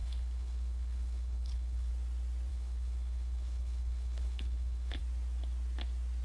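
A spoon clicking and scraping a few times against the inside of a plastic shaved-ice cup, most clicks in the second half, over a steady low hum.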